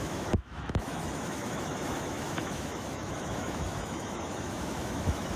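Hurricane-force wind and driving rain making a steady, loud rushing noise, with the wind buffeting the microphone. The sound cuts out for a split second about half a second in, with a click on either side.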